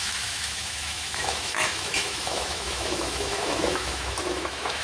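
Onion-tomato masala frying with a quiet, steady sizzle in a kadhai while chopped okra is tipped in. Two sharp knocks a little under two seconds in.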